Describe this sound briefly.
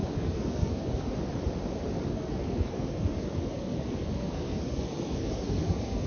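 Ocean surf breaking and washing up a sandy beach in a steady rush, with wind buffeting the microphone.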